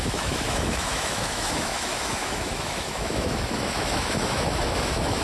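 Wind gusting over the microphone, with wind-driven waves on choppy lake water splashing at the shore.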